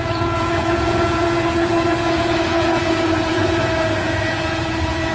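A small fast boat's motor running steadily: a high whine with overtones, wavering slightly about two and a half seconds in.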